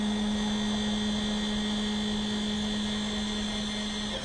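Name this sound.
stepper motor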